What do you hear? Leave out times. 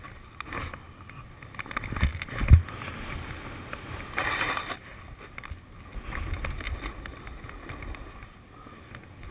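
Skis scraping and swishing over spring snow during a downhill run, an uneven hiss with small knocks.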